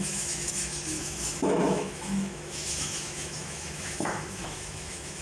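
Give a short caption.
Metal pot and knives being handled.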